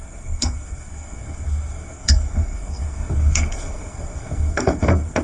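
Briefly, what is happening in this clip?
Clicks and knocks of a torque wrench with an Allen socket being worked on a suspension fork's lower-leg bolts: a few separate sharp clicks.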